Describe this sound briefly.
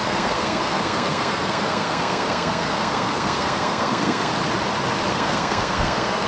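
Mountain stream running over rocks and small cascades: a steady, even rushing of water.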